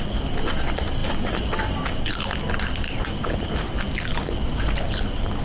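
Close-miked chewing of a mouthful of pav bhaji, with many small irregular wet mouth clicks and smacks.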